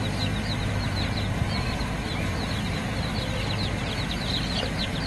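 Small birds chirping steadily: short, high, falling chirps, several a second and overlapping, growing thicker near the end.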